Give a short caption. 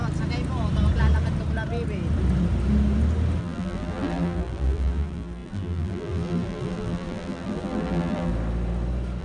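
Jeepney engine running heard from inside the cab, its note shifting up and down as the vehicle accelerates and eases off in traffic.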